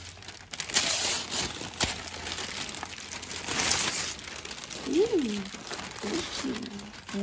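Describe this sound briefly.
Gift wrapping paper and tissue paper crinkling and rustling as presents are unwrapped and handled, in a string of surges.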